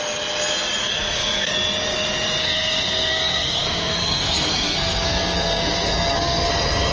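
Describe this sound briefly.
Electric wall-mounted hand dryer blowing: a loud, steady rush of air that starts suddenly.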